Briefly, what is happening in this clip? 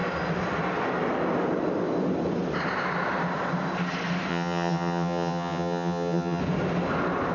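Ride soundtrack effects in a dark ride's glowing-grid tunnel scene.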